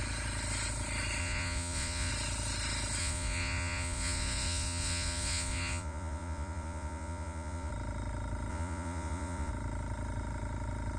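Airbrush spraying paint, a hiss that swells and dips in uneven pulses as the trigger is worked, stopping about five and a half seconds in. A steady low machine hum carries on underneath throughout.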